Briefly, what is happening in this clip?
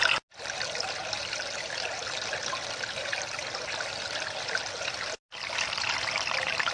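Water trickling and splashing over rocks into a koi pond, a steady rush.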